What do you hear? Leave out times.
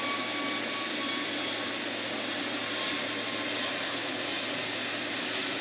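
Boeing 777-300ER's GE90-115B turbofan engines running during pushback: a steady whine over a rushing hiss.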